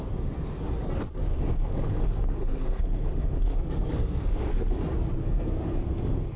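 Steady low rumble of a moving bus's engine and road noise, heard from inside the bus, with a momentary break about a second in.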